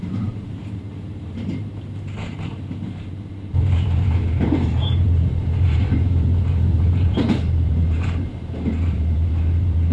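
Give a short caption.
Inside a JR Hokkaido H100 'DECMO' diesel-electric railcar on the move.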